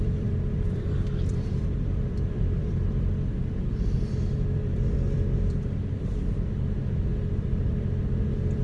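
Steady low engine drone with an even hum, heard from inside a car's cabin. It does not change in pitch or level.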